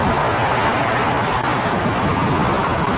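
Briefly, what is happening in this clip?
Four-engine jet airliner's engines giving a steady, loud rush of jet noise as the plane moves along the runway.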